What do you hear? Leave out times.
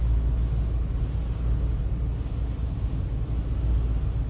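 Steady low rumble of a vehicle's engine and drivetrain, heard inside the cabin while driving, with tyres hissing on the rain-wet road.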